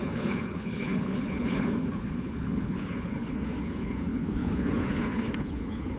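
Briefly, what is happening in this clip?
Airbus A320 jet airliners climbing out after takeoff: a LATAM A320-214's CFM56 engines give a steady rumble with a whine that slowly falls in pitch as the aircraft moves away.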